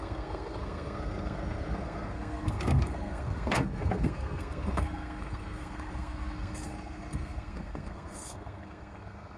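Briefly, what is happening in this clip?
Volvo FH 500 tractor unit's 13-litre six-cylinder diesel idling steadily.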